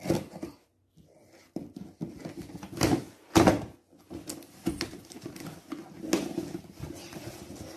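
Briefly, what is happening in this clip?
A cardboard shipping box being handled and pulled open: a few sharp knocks, a quiet stretch.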